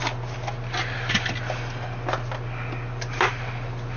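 Light rustles and small clicks of a small cardboard box being handled and turned over, with one sharp click about three and a half seconds in.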